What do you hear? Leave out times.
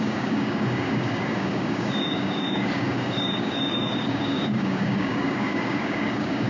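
Interior running sound of a Toronto Rocket subway car in the tunnel.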